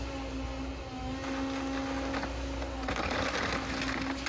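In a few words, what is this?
excavator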